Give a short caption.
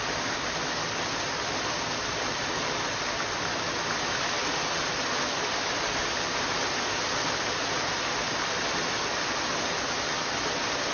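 Fountain water splashing steadily: a ring of vertical jets falling back into a shallow basin.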